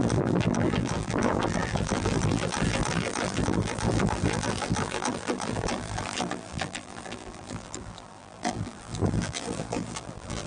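Rapid clicking and metallic rattling of hand tools on the window regulator bolts inside a car door, with handling rumble. The clicks are dense for about the first half, then become sparser and quieter.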